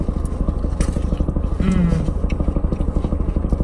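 Car engine idling, heard from inside the cabin as a steady, fast-pulsing low rumble. A brief "mm" hum comes about two seconds in.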